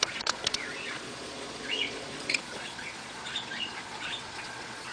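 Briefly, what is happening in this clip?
Small birds chirping now and then.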